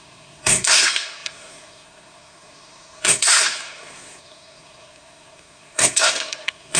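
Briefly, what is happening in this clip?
Daystate Red Wolf .177 HP pre-charged pneumatic air rifle firing six shots, each a sharp report with a short decaying tail.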